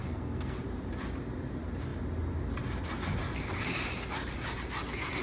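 Paintbrush loaded with acrylic paint brushing across stretched canvas in short strokes, a soft scratchy rubbing repeated several times, coming faster in the second half.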